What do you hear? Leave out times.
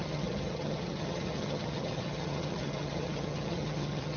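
Lumag HC10 wood chipper's engine running steadily.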